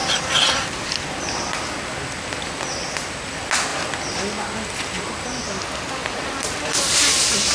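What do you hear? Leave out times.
A kitchen knife cutting raw squid on a wooden stump chopping block, with about a dozen sharp knocks at irregular intervals as the blade strikes the wood. Insects buzz in the background.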